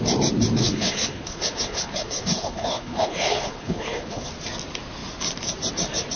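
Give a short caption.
Colored pencil scribbling back and forth on paper, a faint, fast and even run of scratching strokes as an area is shaded in.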